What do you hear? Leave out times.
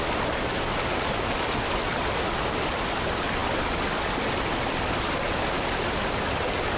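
A steady, even rushing noise that never changes, with no rhythm, tones or separate events.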